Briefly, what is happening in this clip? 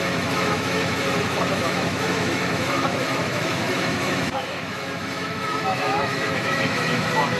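Voices calling out over a steady, loud droning hum.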